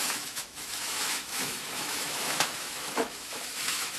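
Bubble wrap and plastic packing crinkling and rustling as they are handled, with two short clicks a little past halfway.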